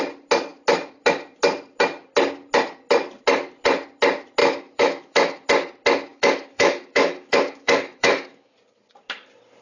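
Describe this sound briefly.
Hammer blows forging Damascus steel on an anvil, each strike ringing.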